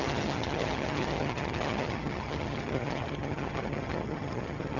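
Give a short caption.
Wind rushing over the microphone of a motorcycle-mounted camera at road speed, with the motorcycle's engine running steadily underneath.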